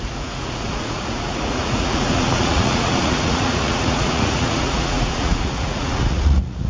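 A gust of wind rushing through the trees: a steady rushing hiss that swells over a few seconds, holds, then eases and cuts off suddenly near the end, with wind rumbling on the microphone underneath.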